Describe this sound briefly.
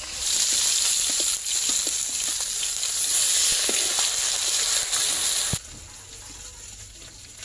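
Pabda fish pieces frying in hot oil in a steel wok, sizzling steadily.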